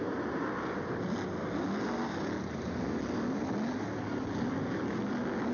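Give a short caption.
A pack of BriSCA F1 stock cars with V8 engines running together on the track, a loud, steady engine din with no break.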